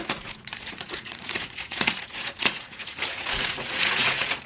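Thin plastic packaging crinkling as it is cut open with scissors and pulled off a padded fabric bag: sharp crackles at first, then a denser, louder rustle near the end.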